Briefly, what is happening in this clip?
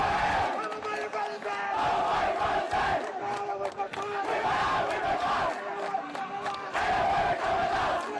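A team of rugby league players chanting and singing together in a loud group, with shouts and whoops, as a victory chant.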